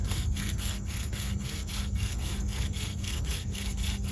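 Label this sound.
hand drill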